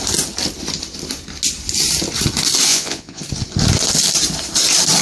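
A paper shipping mailer and the cardboard box inside it being torn open by hand, in several irregular rustling, ripping bursts, the loudest about halfway through and again from near the end.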